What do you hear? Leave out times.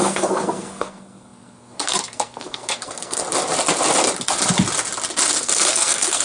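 Unboxing handling noise: foam packing inserts and cardboard flaps rubbing and shifting, foil-wrapped parts crinkling as they are lifted out, with many small knocks and rustles.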